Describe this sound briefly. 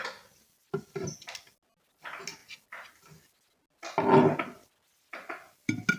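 Steel carving fork and knife clinking and scraping against a ceramic plate as steak slices are laid on it, in a string of separate knocks.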